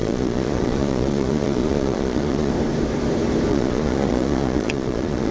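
Boeing B-17's Wright R-1820 Cyclone radial engines running, a steady low drone heard from inside the fuselage.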